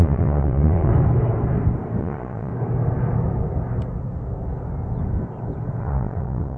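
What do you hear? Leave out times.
An aircraft passing and moving away: loud engine noise whose tones fall in pitch.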